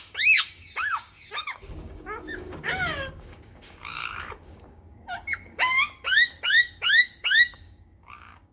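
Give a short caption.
Indian ringneck parakeet calling: many short, high calls in quick runs, each gliding up and down in pitch.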